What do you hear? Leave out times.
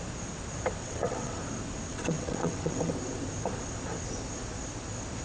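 Scattered light clicks and knocks of PVC pipe and fittings being handled and pushed together.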